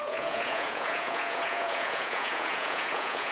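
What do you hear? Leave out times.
Congregation applauding as the newly baptised woman comes up out of the water.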